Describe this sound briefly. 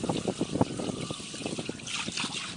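Running water trickling and splashing, with many small irregular splashes.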